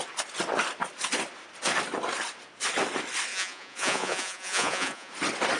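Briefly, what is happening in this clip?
Large air-filled plastic bags crinkling and rustling loudly as they are thrown and shoved about, in irregular bursts with a few short lulls.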